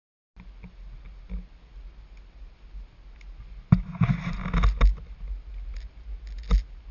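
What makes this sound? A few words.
wind noise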